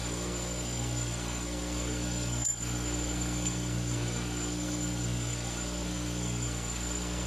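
A steady mechanical hum, like a room appliance or air conditioning, with one sharp click about a third of the way in.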